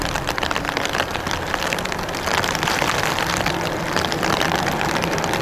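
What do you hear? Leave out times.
Rain pattering and crackling on and around the microphone in gusty wind, over the steady low hum of an ATR 72-600's two turboprop engines as the aircraft taxis slowly on the wet runway.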